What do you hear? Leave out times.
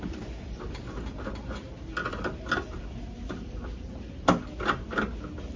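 Scattered, irregular small clicks and taps of a hand tool and wires being handled against a griddle's stainless steel housing and terminal block while a power cable is wired in.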